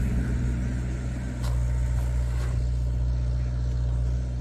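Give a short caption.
Steady low rumble of a car driving, engine and tyre noise as heard inside the moving car, with a few faint light clicks.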